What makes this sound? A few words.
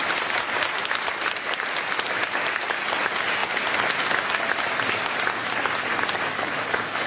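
applause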